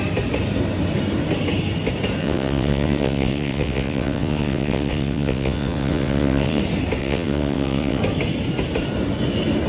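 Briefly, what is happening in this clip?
Freight train rolling past close by: a steady rumble and clatter of wagon wheels over the rails.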